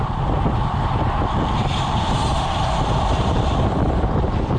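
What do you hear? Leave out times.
Steady wind noise on a road bike's action-camera microphone riding at about 24 mph, mixed with tyre and road noise.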